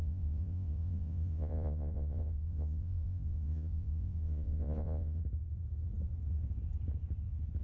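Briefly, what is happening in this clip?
Vehicle driving at highway speed, heard from inside the cabin.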